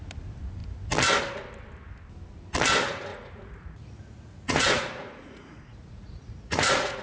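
Crosman ICON .22 PCP air rifle firing four shots about two seconds apart, each a sharp crack that fades quickly. The rifle is running out of air, so these shots go out on falling reservoir pressure.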